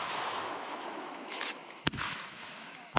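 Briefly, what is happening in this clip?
Aerial fireworks going off in a rapid series.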